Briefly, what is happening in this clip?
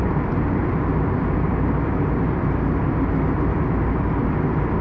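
Cabin noise inside an Airbus A321neo airliner in flight: a steady, even rumble of engine and airflow noise with a faint steady hum.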